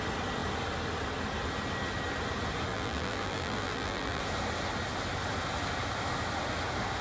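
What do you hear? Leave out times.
Claas Lexion 760 TerraTrac combine harvester running steadily while harvesting maize, its engine and threshing machinery with a maize header making a dense, even mechanical roar with a low rumble beneath.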